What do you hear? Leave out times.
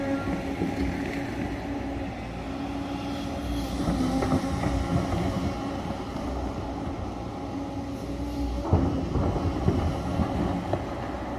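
Tracked hydraulic excavator's diesel engine running with a steady drone while working broken rock. Sharp knocks of rock being struck cut through it.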